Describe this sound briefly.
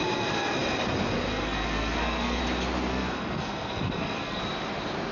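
An Alstom Citadis 302 tram pulling into the stop close by.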